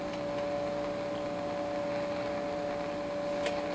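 Tube CB radio receiver on a quiet channel, putting out a steady hum of a few tones over faint hiss, with a small click near the end.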